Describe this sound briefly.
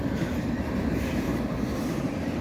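Norfolk Southern mixed manifest freight cars (tank cars, covered hoppers and boxcars) rolling past at close range: a steady rumble of steel wheels on rail, with irregular clicks and clacks as the wheels cross rail joints.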